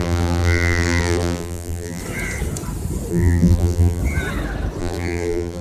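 A large flock of feral pigeons cooing, with short higher bird calls coming about once a second.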